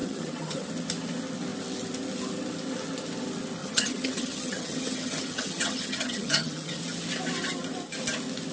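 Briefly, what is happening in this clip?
Prawns sizzling as they fry in hot oil in a stainless steel frying pan.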